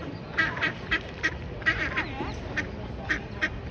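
A mother duck and her ducklings calling back and forth: short calls repeating about three times a second, with a few higher peeps that rise and fall in pitch, as the lost ducklings run back to her.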